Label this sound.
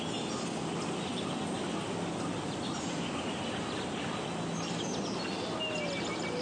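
birds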